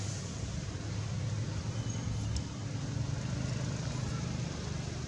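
Steady low rumble of a motor vehicle engine running nearby, under an even background hiss, with a faint short high chirp about one and a half seconds in.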